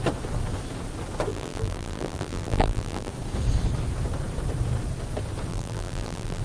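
Steady low rumble inside a car cabin, with a few faint clicks.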